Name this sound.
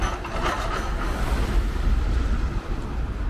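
vehicle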